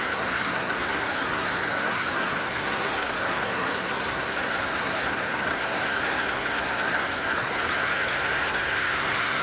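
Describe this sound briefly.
Formula 2000 race car engine running, heard loud through the onboard camera as a steady drone with a constant high whine.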